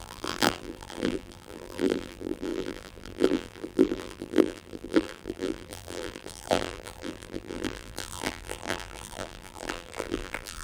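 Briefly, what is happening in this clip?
Crushed ice and ice chunks being bitten and chewed, giving a dense run of crisp cracks and crunches close to the microphone.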